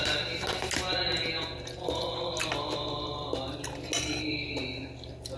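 Close-up chewing and mouth sounds of a person eating, with a metal spoon clicking and scraping against the plate and dish several times, the sharpest click about three and a half seconds in.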